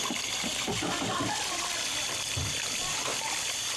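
Tap water running steadily and splashing, as fish is washed during cleaning.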